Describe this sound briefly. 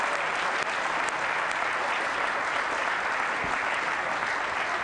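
A large seated audience applauding steadily, the clapping that greets the fall of the hammer when a property is sold at auction.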